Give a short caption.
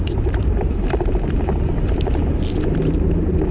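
Riding noise from a camera on a moving bicycle in city traffic: a steady low rumble of wind and road on the microphone, with frequent small clicks and rattles.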